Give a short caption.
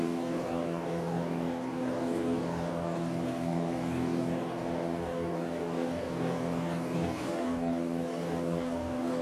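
Light propeller plane's engine running at takeoff power, heard from inside the cockpit during the takeoff roll: a loud, steady drone of even tones.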